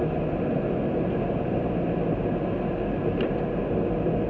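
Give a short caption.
Car driving along a road: steady engine and tyre noise with a low hum.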